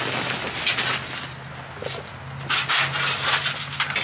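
Plastic tarp cover of a portable garage rustling and crinkling as it is handled, in irregular crackly bursts, over a low steady hum.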